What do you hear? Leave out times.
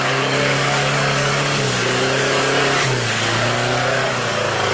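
UAZ-469 off-roader's engine revving hard as it ploughs through deep mud, its pitch rising and falling with the throttle.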